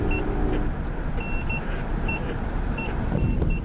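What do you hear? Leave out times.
Freight train of covered hopper cars rolling past at speed: a steady rumble of steel wheels on the rails.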